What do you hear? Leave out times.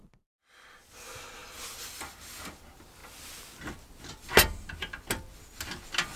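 Handling noises in the cramped inside of a small car.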